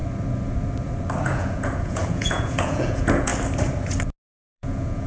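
Table tennis rally: the ball clicks sharply off the paddles and bounces on the table in a quick series of ticks, starting about a second in. The sound drops out for about half a second near the end.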